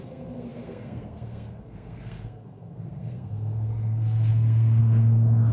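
A steady low hum that builds up over the second half and is loudest near the end.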